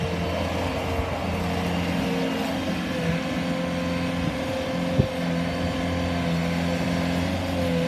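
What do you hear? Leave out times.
Bobcat S590 skid-steer loader's diesel engine running steadily as the machine drives and turns.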